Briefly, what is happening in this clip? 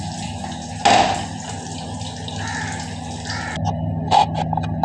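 Broth water being poured into a pot of mutton and potato curry, a hissing wash of liquid.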